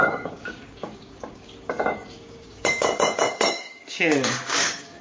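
Glass jar being handled and clinked against kitchen utensils: scattered light clicks, then a quick run of sharp clinks with a ringing tone about three seconds in. A few murmured words follow near the end.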